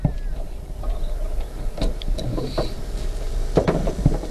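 Boat's outboard motor running at slow trolling speed, a steady low rumble, with several short knocks from gear on the boat.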